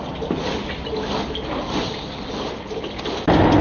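Insulating oil dripping and trickling inside the tank of a 33 kV on-load tap changer as it is drained and flushed. About three and a half seconds in, this gives way abruptly to a louder, steady low hum.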